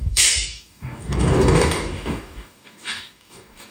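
A sliding cavity door being moved along its track: a short hiss, then a rushing scrape of about a second and a half.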